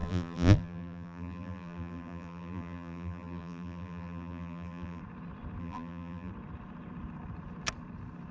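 Handling noise as the camera is gripped and moved: about a second of rustling, ending in a sharp click. After that comes a steady faint hum, with a small tick and then a sharp click near the end.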